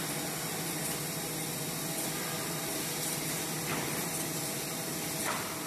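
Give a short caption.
Spiral paper-core winding machine running: a steady mechanical hum and hiss.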